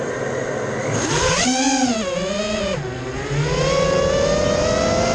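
FPV racing quadcopter's brushless motors and propellers start up suddenly with a whine. About one and a half seconds in they throttle up for takeoff, the pitch swooping up and down, then settle into a steady whine that slowly rises as the quad climbs.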